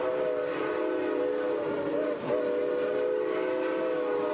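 A passing train sounding a long, steady multi-note horn, with a brief dip about two and a half seconds in.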